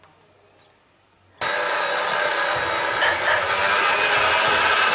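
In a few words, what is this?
knife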